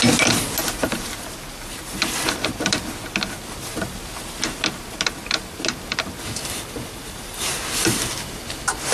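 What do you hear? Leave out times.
Scattered small metallic clicks and taps as a brass workpiece is handled and fitted into the jaws of a stopped mini lathe's chuck.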